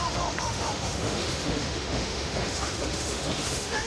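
Wind rumbling on the microphone, with voices calling out across the field during the first second and again near the end.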